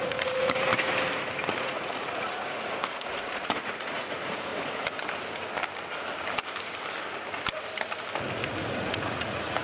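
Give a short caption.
Ice hockey warm-up: frequent sharp clacks of pucks striking sticks, boards and goalposts over a steady rink and arena hubbub.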